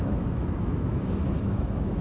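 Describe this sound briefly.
Steady low rumble inside a waiting car.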